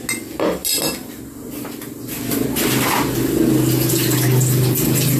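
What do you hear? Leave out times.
Plastic food container and plates clattering on a tabletop: a run of sharp knocks and clinks.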